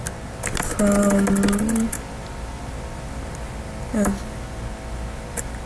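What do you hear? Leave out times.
Typing on a computer keyboard, a quick, irregular run of key clicks.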